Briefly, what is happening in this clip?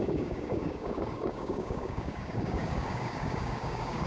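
ScotRail diesel multiple units: one runs along the platform with wheel-on-rail noise and its diesel engine running.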